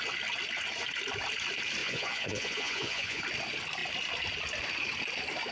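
Water trickling steadily into a fish pond.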